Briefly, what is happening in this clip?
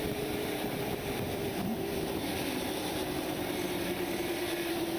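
Steyr Puch's air-cooled flat-twin engine pulling hard, heard onboard over steady wind and road noise.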